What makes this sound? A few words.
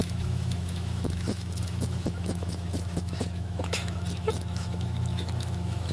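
engine parts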